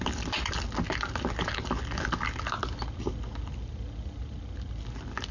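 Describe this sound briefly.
Sticky homemade slime being mixed, making irregular wet clicks and crackles, in denser spells a few times. The slime has just firmed up and turned sticky from added contact solution.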